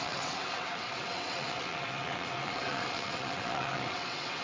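Tour boat's engine running steadily under way, heard from inside the cabin as a constant drone and hum over an even rush of water and wind.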